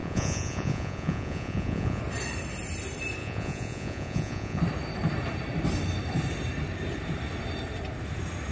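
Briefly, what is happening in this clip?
Freight cars rolling past: a steady low rumble of steel wheels on rail with irregular thumps, and a faint wheel squeal now and then.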